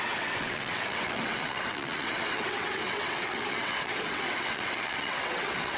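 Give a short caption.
A long intermodal freight train's loaded container wagons rolling past close by, a loud, steady run of steel wheel and rail noise that does not let up.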